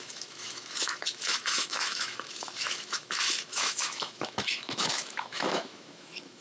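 Bubble-wrap plastic crinkling and crackling as it is handled and pushed aside, in a run of irregular short crackles.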